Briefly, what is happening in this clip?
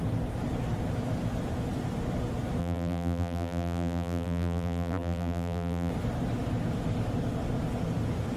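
Steady low mechanical hum with a couple of faint light clicks.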